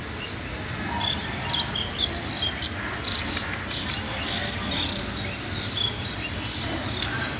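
Small birds chirping: many short, high chirps and whistles over a steady low background rumble.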